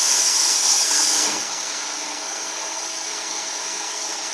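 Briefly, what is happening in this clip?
Ultrasonic cleaning machine for quartz crystal oscillators running: a steady high-pitched hiss over a lower hum that comes and goes.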